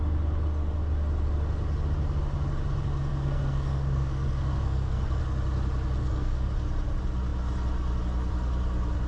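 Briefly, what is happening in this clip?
Caterpillar 3406B inline-six turbo diesel of a cabover semi running steadily under load, heard from inside the cab.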